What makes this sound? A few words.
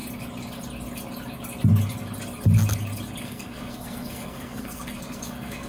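knock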